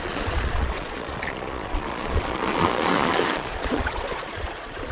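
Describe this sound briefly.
Sea waves washing, with wind buffeting the microphone in uneven gusts.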